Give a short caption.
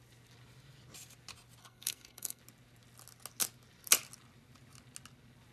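Brown chicken eggshell being cracked and picked apart by hand over a foam plate.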